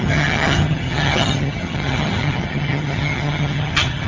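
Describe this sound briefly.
Container flat wagons of a freight train rolling past: a steady rumble of wheels on the rails, broken by sharp, irregular clacks as the wheels pass over the rail joints.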